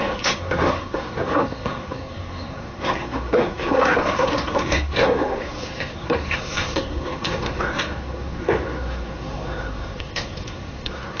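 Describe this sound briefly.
Irregular clicks, clinks and light knocks of metal and plastic parts being handled and worked loose in a scooter's engine bay, around the carburettor and intake.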